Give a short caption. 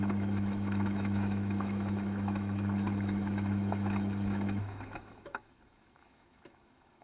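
Beko washing machine tumbling a full, wet load during heating on a 90 °C wash, heard from inside the detergent drawer: a steady low motor hum over the slosh of laundry and water.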